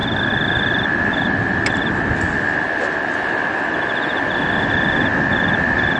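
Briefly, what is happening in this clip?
Insects calling from the grass: a steady high drone, with a higher pulsed trill coming in runs and stopping again, over a low steady rush of noise.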